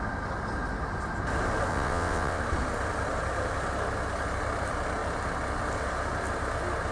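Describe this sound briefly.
Fire trucks' diesel engines idling steadily, the sound shifting abruptly several times.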